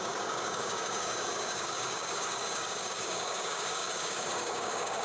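Milwaukee power metal shears running steadily as the blades cut through oiled galvanized steel sheet.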